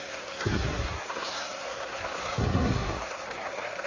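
Steady trickle of running water in a garden, with two brief low rumbles about a second in and around three seconds.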